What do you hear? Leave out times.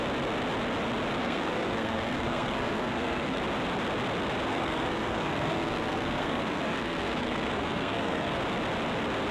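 Loud, overdriven rush of wind and propeller noise heard from a camera mounted on the nose of a radio-controlled FMS Cessna 182 model plane in flight.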